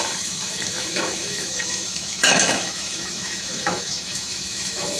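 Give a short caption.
Punugu batter fritters deep-frying in hot oil, a steady sizzle, with a steel slotted spoon knocking and scraping against the pan as the browned fritters are turned and lifted out.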